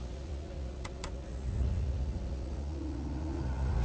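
Audi A3 1.8 20v inline-four idling, heard from inside the cabin. About a second in there are two quick switch clicks. Soon after, the engine note grows louder and heavier as the added load takes the idle down slightly and smoothly, a small dip that is much gentler than before.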